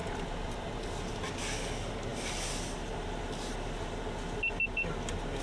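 Steady low rumble of a vehicle driving slowly, heard from inside the cabin. Three quick high beeps come in a row about four and a half seconds in.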